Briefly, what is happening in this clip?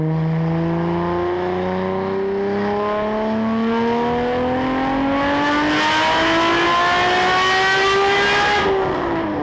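Turbocharged, built 1995 Toyota Supra 2JZ straight-six making a full-throttle chassis-dyno pull on a mild 93-octane, 17 psi tune.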